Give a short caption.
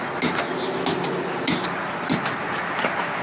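Thick butcher knife chopping down through the hard-scaled back of a small alligator gar and into the wooden board beneath.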